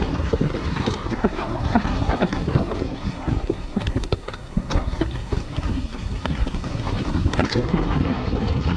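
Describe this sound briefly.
Wind rushing over the camera microphone and the rattle of a mountain bike riding fast down a rough dirt trail, with many small knocks and clatters from the tyres and bike over stones and roots.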